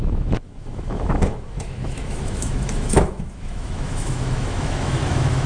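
Large building air-handler blower running and pulling outside air in through the intake louvers: a loud, steady rush of air over a deep rumble, with a few sharp knocks in the first half.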